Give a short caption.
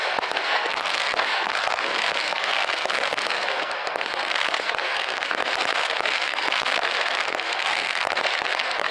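Aerial fireworks display: a dense, continuous barrage of crackling pops from bursting shells and crackle stars, with no pause.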